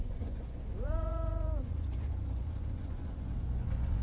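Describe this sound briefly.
Engines of a tractor and a small truck running low and heavy while the tractor tow-starts the truck on a strap.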